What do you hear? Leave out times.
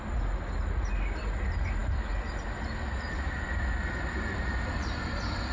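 A small bird calls with a quick run of high, falling chirps over a low rumble.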